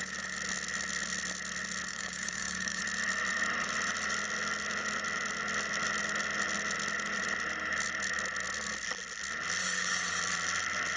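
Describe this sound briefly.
Motorcycle engine running steadily.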